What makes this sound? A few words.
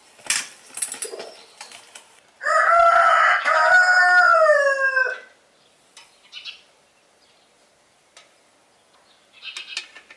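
rooster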